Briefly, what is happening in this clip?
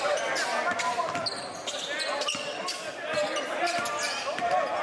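Live court sound of a basketball game: a basketball bouncing on the hardwood floor in repeated sharp impacts, among the voices of players and spectators.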